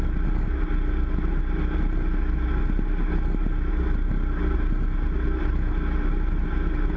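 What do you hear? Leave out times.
Motorboat engine running steadily at towing speed, pulling a water skier, over a steady rush of wind and churning wake.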